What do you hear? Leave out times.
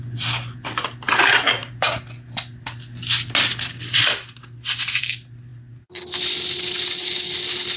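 Small pistol primers rattling in a plastic primer flip tray as the tray is shaken to turn them right side up.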